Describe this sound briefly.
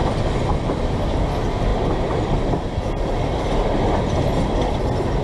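BNSF coal train rolling past close by: a steady rumble and clickety-clack of the coal gondola cars' wheels over the rail joints.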